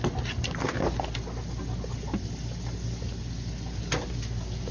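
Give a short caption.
Labrador retriever panting.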